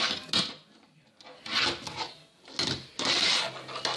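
Fingerboard clacking and rattling on a tabletop during repeated ollie attempts: sharp taps as the tail snaps down and the board lands, several times.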